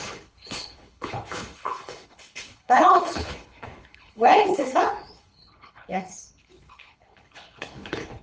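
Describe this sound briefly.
Short bursts of low speech now and then, with soft taps and a few brief high squeaks, as a dog shifts its paws on foam balance pads.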